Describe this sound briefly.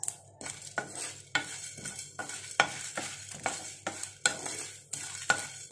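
Wooden spoon stirring and scraping whole spices (coriander seeds, cumin, peppercorns, dried red chillies) around a nonstick pan as they roast, the seeds rattling and hissing against the pan.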